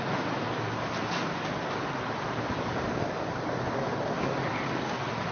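Steady background noise, a low hum with hiss, and no speech.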